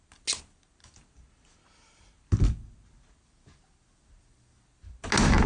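A flat-screen TV being handled on a table: a light click, then a dull thump, then a loud burst of crackling noise with sharp clicks near the end.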